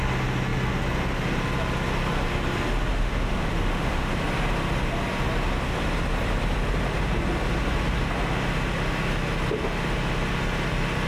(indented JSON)
{
  "title": "berlin: friedelstraße - the city, the country & me: sewer works",
  "date": "2013-08-20 16:29:00",
  "description": "two excavators in action\nthe city, the country & me: august 20, 2013",
  "latitude": "52.49",
  "longitude": "13.43",
  "altitude": "46",
  "timezone": "Europe/Berlin"
}